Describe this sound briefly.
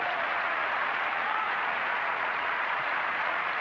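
Tennis balls struck by rackets on a grass court.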